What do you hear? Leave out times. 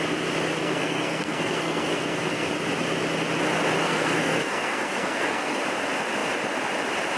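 Wildcat River in flood, churning through Jackson Falls and under a stone bridge: a steady rush of whitewater.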